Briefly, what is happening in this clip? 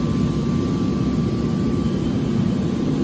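Hydraulic scrap-metal baler running: a steady machine hum from its hydraulic power unit, with a single sharp knock late on.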